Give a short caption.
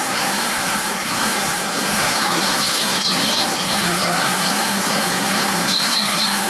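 Power hose spraying water down the milking parlour floor and clusters: a steady hiss with a low machine hum underneath.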